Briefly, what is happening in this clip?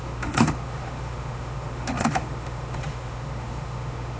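Computer keyboard keystrokes: about seven separate key presses in irregular clusters.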